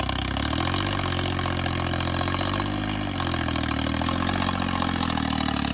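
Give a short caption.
Farmtrac 60 tractor's diesel engine running steadily under load while pulling a tined cultivator through the soil. Its note dips and recovers a couple of times.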